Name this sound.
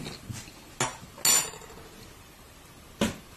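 kitchen utensils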